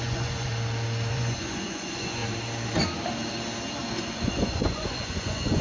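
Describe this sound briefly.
Hydraulic baler for aluminum cans running.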